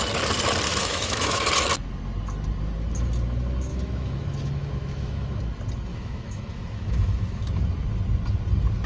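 Shopping cart rattling as it rolls over parking-lot pavement. About two seconds in, this cuts to the low rumble of a car driving, heard from inside the cabin, which grows louder near the end.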